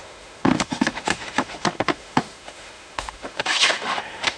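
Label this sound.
pipe fitting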